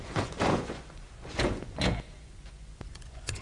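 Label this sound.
telephone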